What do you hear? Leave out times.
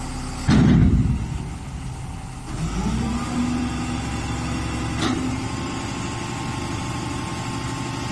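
Compactor garbage truck engine and hydraulic system running steadily while the tailgate and bin-tipping arms are worked: a steady engine hum with held tones.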